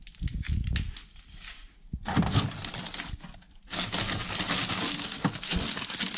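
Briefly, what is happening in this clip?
Handling knocks and clatters around an upright freezer as its door is opened.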